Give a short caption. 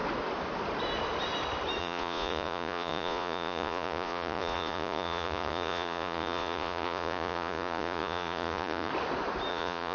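Creek water rushing steadily over a riffle.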